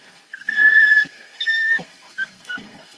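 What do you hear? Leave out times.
Hog dogs catching a feral hog.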